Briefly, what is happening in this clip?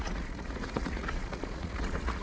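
Mountain bike riding over a rough trail: tyre noise and a constant clatter of short knocks and rattles from the bike, with wind rumbling on the microphone.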